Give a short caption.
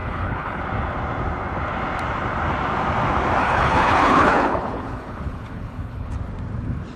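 Two fire engines drive past without sirens, their noise swelling and fading in turn.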